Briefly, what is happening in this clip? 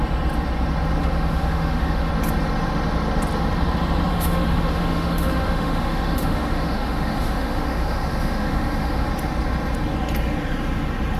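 Tour bus engine running steadily with a low rumble.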